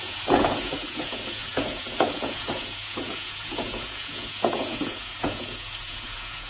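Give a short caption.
Chopped onions, green chillies and curry leaves sizzling in hot oil in a frying pan.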